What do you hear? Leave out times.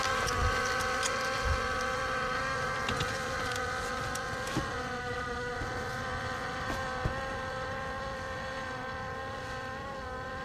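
Off-road vehicle's engine droning steadily and slowly fading, with a few faint knocks early on.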